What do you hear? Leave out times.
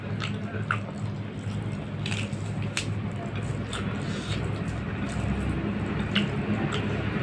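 Bare hand mixing rice with curry on a plate, with wet squishing and scattered small clicks over a steady low hum.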